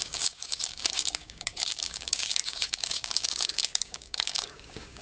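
Trading-card pack wrapper being crinkled and torn open by hand: a dense, irregular run of crackling and tearing.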